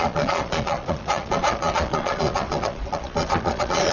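A coin scraping the scratch-off coating of a paper lottery ticket in rapid repeated strokes, a dry rasping scratch.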